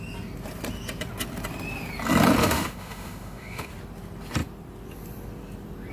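Short bird calls in the background, several times. About two and a half seconds in, a loud, rough burst lasting under a second, and near the middle a single sharp click.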